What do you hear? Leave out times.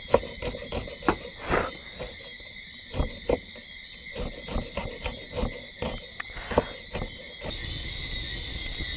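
A knife chopping on a cutting board.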